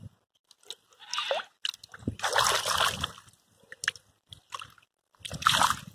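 Shallow muddy water splashing and sloshing in three irregular bursts as someone wades through it and reaches in to pick up stones, with small drips and plops between.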